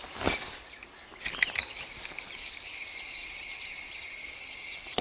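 Spinning reel being cranked on a lure retrieve: a steady, even whir from the reel's gears that starts about one and a half seconds in, after a few sharp clicks, and stops just before a sudden louder rustle near the end.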